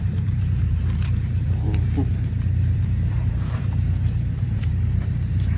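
A steady low rumble, with faint brief voices about two seconds in.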